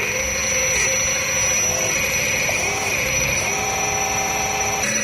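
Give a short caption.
Hydraulic pump of an RC4WD Earth Digger 4200XL scale excavator whining over a steady hum, its pitch dipping and recovering again and again as the boom and bucket work through the soil under load.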